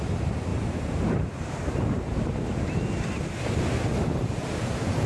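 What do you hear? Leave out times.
Ocean surf breaking and washing up on a sandy beach, with wind buffeting the microphone in a low rumble.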